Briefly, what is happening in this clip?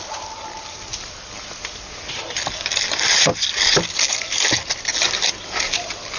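Food sizzling in two long stretches of crackling hiss.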